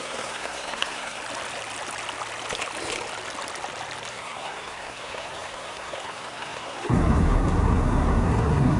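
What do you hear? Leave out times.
Shallow runoff stream trickling over rocks and gravel, a faint even rush of water with a few small ticks.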